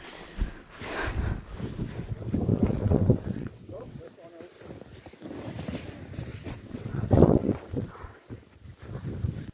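Footsteps wading through deep, wet snow: irregular crunching and swishing as each foot sinks in, loudest about seven seconds in. The sound cuts off abruptly just before the end.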